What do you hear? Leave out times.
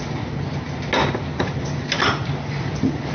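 A metal hand tool clinking against bolts on the underside of a car engine.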